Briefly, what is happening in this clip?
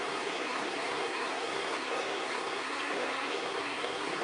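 A steady engine-like drone: a constant hum over an even hiss that holds the same level throughout.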